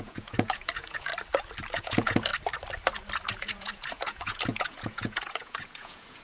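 Metal fork beating raw eggs in a wooden bowl: rapid, irregular clicks of the fork against the bowl with liquid sloshing, stopping about six seconds in.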